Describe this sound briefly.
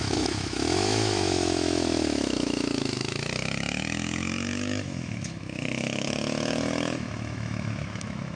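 Apollo DB36 250cc four-stroke single-cylinder dirt bike engine revving and pulling away through the gears, its pitch climbing and dropping with each shift.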